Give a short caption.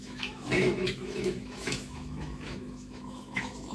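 Eating sounds.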